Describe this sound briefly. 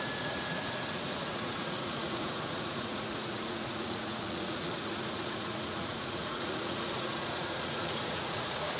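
2005 Ford Expedition's V8 engine running.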